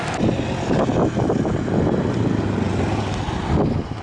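ATV engine running steadily.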